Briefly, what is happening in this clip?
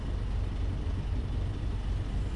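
Ikarus 435 articulated bus heard from inside while under way: a steady deep diesel engine and road rumble.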